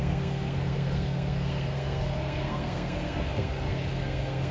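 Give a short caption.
Steady hum inside a Kawasaki Heavy Industries C151 MRT car standing at a platform with its doors open: the stationary train's air-conditioning and onboard equipment running.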